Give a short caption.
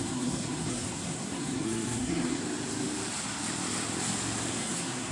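Road traffic: vehicle engines running and pulling away, their pitch stepping and gliding up and down, over a steady hiss of tyre and traffic noise.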